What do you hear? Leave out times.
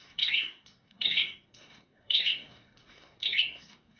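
Prinia (ciblek) singing in full voice.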